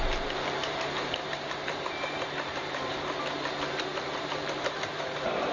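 Chopsticks beating eggs in a stainless-steel bowl: a fast, even run of light metallic clicks, several a second, that stops about five and a half seconds in. A steady mechanical hum runs underneath.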